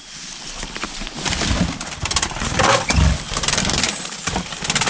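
Dry grass, twigs and pine needles rustling and crackling as they are brushed and stepped through, with low thumps of handling against the wearable camera, from about half a second in. A short quail chirp comes about two and a half seconds in.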